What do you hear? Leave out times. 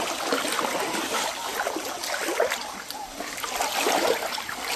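Water splashing and sloshing irregularly as people wade upstream through a shallow rocky creek, over the creek's running water.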